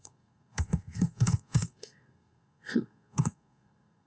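Typing on a computer keyboard: a quick, irregular run of keystrokes through the first two seconds, then two more clicks about a second later.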